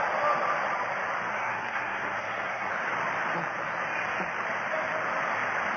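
A live audience's steady noisy din of murmured approval in an old, hissy recording between recited verses, slowly easing off.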